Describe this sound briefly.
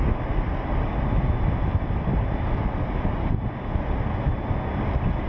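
Steady rush of wind over the microphone at downhill longboarding speed, mixed with the rolling noise of skateboard wheels on asphalt.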